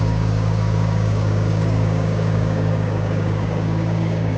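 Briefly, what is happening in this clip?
1992 John Deere 318 garden tractor's two-cylinder engine running steadily under load while driving its front-mounted snowblower through heavy wet snow.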